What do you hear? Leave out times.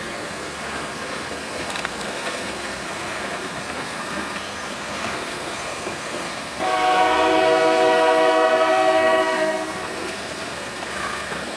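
Freight cars of a Canadian Pacific train rolling past: steady wheel noise with scattered clicks over the rail joints.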